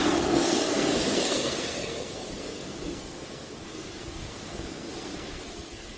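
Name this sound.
jet engine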